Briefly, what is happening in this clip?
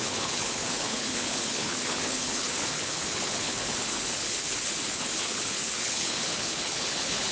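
Coil car mat production line running: a steady, even machine noise from the extruder and line machinery, with a thin steady high whine.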